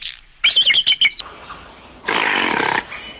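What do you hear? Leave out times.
A string of separate animal calls.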